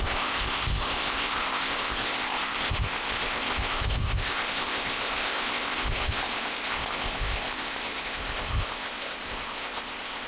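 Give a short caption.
Steady rain pouring down.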